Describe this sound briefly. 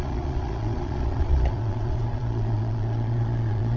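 A 1990 Nissan Pulsar GTI-R's turbocharged 2.0-litre four-cylinder engine running at a steady pace under way, heard from inside the cabin as a steady low drone with road noise.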